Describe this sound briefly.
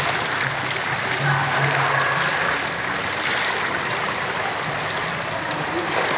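Water splashing and churning steadily as a swimmer strokes through a pool.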